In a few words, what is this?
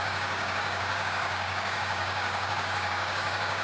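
motorcycle engine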